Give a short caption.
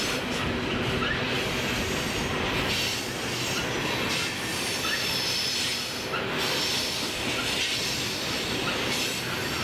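CSX freight train of open-top coal hopper cars rolling past close by: a loud, steady rumble of steel wheels on rail, with frequent clicks from the wheels over the rail and a faint high wheel squeal.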